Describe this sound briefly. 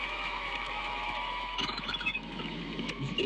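The sound of a pie-eating challenge video being played back starts suddenly, loud and dense.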